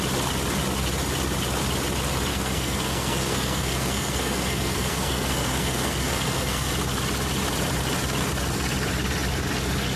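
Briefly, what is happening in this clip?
Transport aircraft's engines running with a loud, steady drone, heard in the cargo hold with the rear ramp open, with a rush of wind noise over it.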